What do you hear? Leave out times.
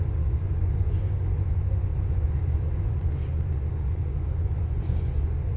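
A steady low hum.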